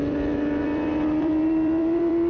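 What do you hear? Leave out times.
Racing motorcycle engine heard from onboard at high rpm, its pitch climbing and falling as the bike accelerates and slows through the corners, with a few sudden steps in pitch. A steady rush of wind noise lies underneath.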